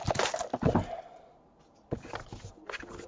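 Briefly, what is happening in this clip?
Cardboard trading-card hobby box being opened and handled: irregular rustling, scraping and tapping of the box and the foil packs being pulled out.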